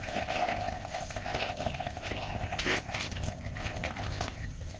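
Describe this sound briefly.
Dry fallen leaves and twigs crackling and rustling in irregular clicks as they are stepped on and disturbed.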